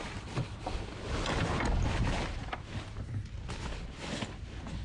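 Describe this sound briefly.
Wind buffeting the microphone.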